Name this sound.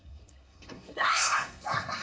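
monkey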